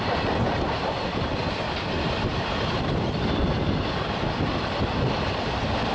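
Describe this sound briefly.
Long coal-loaded freight train of open steel wagons rolling past close by at speed: a steady rumble and clatter of steel wheels on the rails, with a rhythmic clickety-clack as the wheels cross the rail joints.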